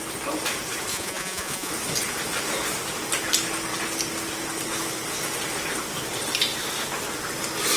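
Hot pot broth bubbling at a steady boil, with a low steady hum that drops out for a while and light clinks of utensils against the pot and dishes.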